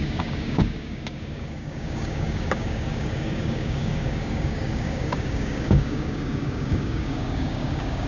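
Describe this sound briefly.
Steady idle hum of a 2015 Audi S5's 3.0 TFSI V6, heard from inside the cabin with the climate fan running. A few sharp clicks and an electric motor whirr come from the power sunroof being worked.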